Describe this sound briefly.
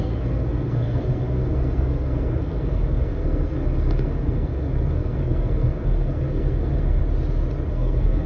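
Car interior noise while driving slowly: a steady low rumble of engine and tyres.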